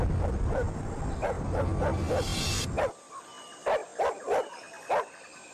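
Several dogs barking in quick succession over a heavy low rumble. The rumble cuts off suddenly about two and a half seconds in, leaving separate barks every half second or so.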